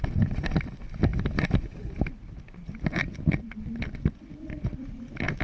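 Abu Garcia round baitcasting reel being cranked to retrieve a spinner, giving an irregular run of clicks and knocks from the reel and the hands on the rod, with some wind on the microphone.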